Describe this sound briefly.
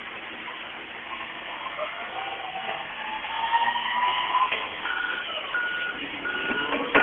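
A truck's engine rising in pitch as it speeds up.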